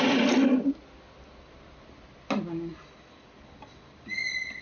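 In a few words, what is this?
mixer grinder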